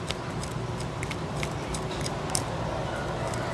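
Small, irregular clicks and fingertip scraping from turning the threaded screw-down lock of a stainless-steel watch's chronograph pusher by hand, over a steady background noise.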